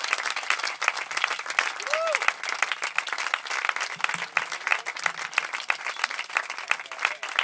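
Audience applauding: a steady run of many hand claps, with a short voice calling out about one and a half seconds in.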